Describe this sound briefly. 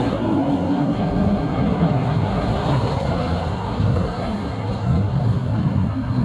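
Volvo semi-truck with a race-car transporter trailer driving past at low speed.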